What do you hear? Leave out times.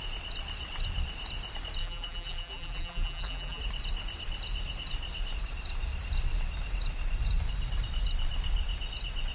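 Rainforest night ambience.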